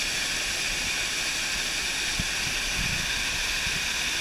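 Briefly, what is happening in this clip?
Steady rushing of a small waterfall cascading over rock ledges into a stream, with a few brief low knocks.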